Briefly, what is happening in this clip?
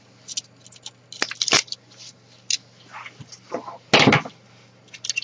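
3D-printed plastic support material snapping and crackling as it is pulled and broken away from a printed buckle with needle-nose pliers. Irregular sharp cracks, about six of them louder snaps, with small clicks and scraping between, over a faint steady hum.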